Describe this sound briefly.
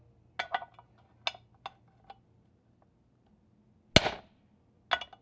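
Hammer striking a socket and extension used as a drift, driving the tight, thin-walled shift-shaft bearing out of a KTM 125SX aluminium crankcase half. About eight or nine sharp metallic blows at uneven intervals.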